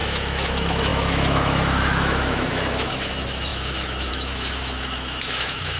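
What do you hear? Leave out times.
Small birds chirping.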